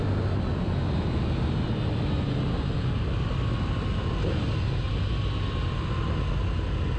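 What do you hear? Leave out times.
Sport motorcycle engine running at road speed under heavy wind rush, its pitch falling and rising with the throttle.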